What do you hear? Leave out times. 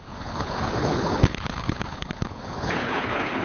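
Explosive demolition charges going off with sharp cracks and crackling as a steel-clad colliery loading bunker is brought down.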